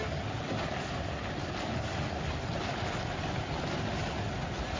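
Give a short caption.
Steady running of a motor-driven rotating ice drum on a roller ice-cream cart, with a light regular ticking.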